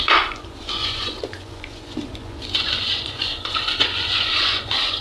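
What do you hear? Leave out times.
Hands crumbling and rubbing a soft, gritty grey block into a tub of water: scraping grit, bits dropping and water splashing.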